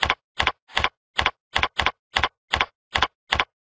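Computer keyboard keystrokes typing text into a form field: about ten evenly spaced keystrokes, each a quick double click, two to three a second, stopping shortly before the end.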